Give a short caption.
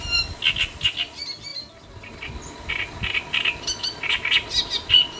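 Great reed warbler singing: fast runs of repeated short notes in two bursts.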